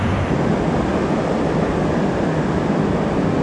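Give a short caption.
Steady wash of surf breaking on a sand beach, mixed with wind rumbling on the microphone.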